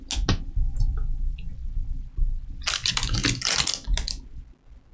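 Trading cards handled by hand: a few light clicks at the start, then a quick run of card rustles and taps lasting about a second, about three seconds in, as the cards are gathered up off the mat.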